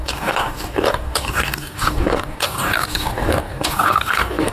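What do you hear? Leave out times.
Someone biting and chewing pieces of broken baked clay (terracotta pottery shards).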